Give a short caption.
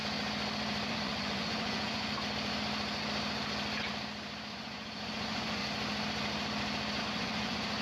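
Large sawmill band saw running with a steady hum while a log is fed into the blade.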